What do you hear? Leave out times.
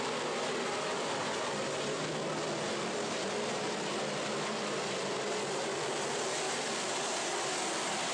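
Several dirt-track stock cars racing on a dirt oval, their engines at full throttle in a loud, steady din.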